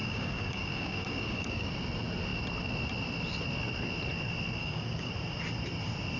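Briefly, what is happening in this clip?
Steady high-pitched chorus of crickets trilling on a September evening, over a low, even background rumble, with a few faint clicks.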